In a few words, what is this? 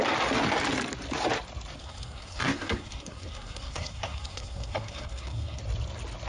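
water splash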